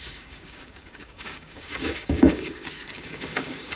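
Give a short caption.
Paper pages being handled and turned: scattered soft rustles and light knocks.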